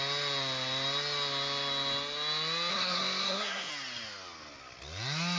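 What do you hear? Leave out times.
Two-stroke chainsaw running at full throttle and cutting into a tree trunk, its pitch sagging and recovering as the chain bites.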